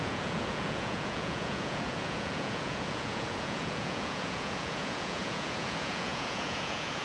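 Steady wash of surf breaking on a beach.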